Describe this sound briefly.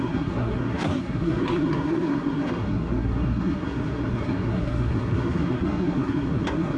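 Tracked excavator's diesel engine and hydraulics running steadily, the pitch shifting slightly as it works.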